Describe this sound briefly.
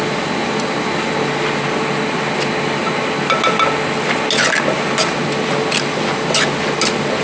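Metal spoon clinking and scraping against a clay mortar as wet bamboo-shoot salad is tossed.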